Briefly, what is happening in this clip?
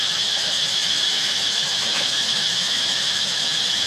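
Steady, continuous high-pitched drone of an insect chorus.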